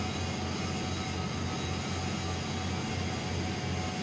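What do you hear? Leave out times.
TIG (gas tungsten arc) welding on steel plate: a steady electric buzz and hiss from the arc and the welding machine.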